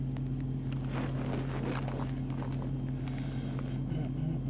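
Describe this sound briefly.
Steady low hum inside a parked, idling police patrol car, with a few short crackles and a sharp click along the way.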